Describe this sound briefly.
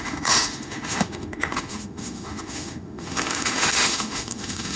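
Plastic packaging bag crinkling and rustling in bursts as it is handled, with a few sharp clicks and knocks.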